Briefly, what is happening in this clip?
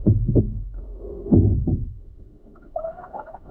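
Canoe paddle strokes heard through a camera held underwater: muffled low surges as the blade pulls through the water, with bubbling gurgles between them.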